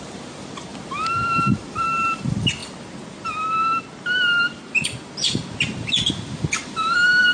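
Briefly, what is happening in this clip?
Infant macaque crying.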